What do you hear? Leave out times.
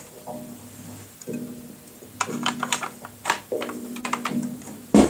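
Small clicks and taps from handling a metal AM4 CPU backplate and fitting it against the back of the motherboard inside a PC case.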